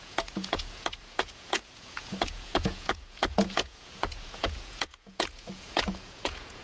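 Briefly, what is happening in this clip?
Hatchet chopping into a wooden spoon blank held upright on a stump chopping block.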